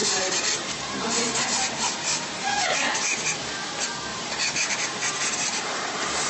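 Graphite pencil sketching on sketchbook paper: faint, repeated short scratchy strokes.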